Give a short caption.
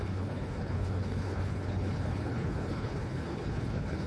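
Car driving, heard from inside the cabin: a steady low rumble of engine and tyres on the road.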